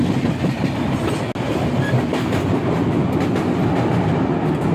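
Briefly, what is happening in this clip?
Passenger train running along the track, heard from a coach window: a steady loud rumble of wheels on rail with clickety-clack over the joints.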